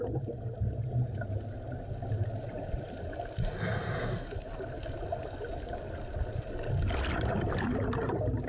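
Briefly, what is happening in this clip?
Scuba diver breathing through a regulator underwater.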